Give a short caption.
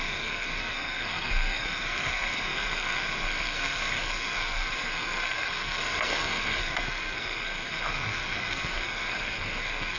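Steady rush of fast, flood-swollen whitewater around a kayak, heard muffled through a GoPro camera's housing.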